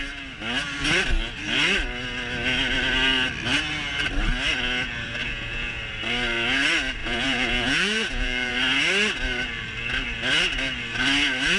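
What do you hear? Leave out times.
Dirt bike engine being ridden hard on a motocross track, its pitch climbing again and again through the gears and dropping back off the throttle between climbs.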